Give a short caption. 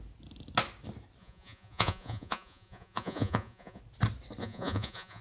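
Thin metal pry tool working a plastic push-pin retainer clip out of a van's rear trim panel: irregular clicks and short scrapes of metal on plastic.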